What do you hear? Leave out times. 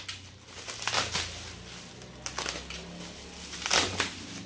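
Plastic packaging and bubble wrap crinkling and rustling as it is handled and pulled open, in irregular bursts.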